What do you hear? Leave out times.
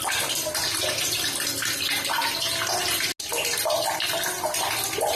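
Running water splashing steadily in a dense, even rush of small splashes.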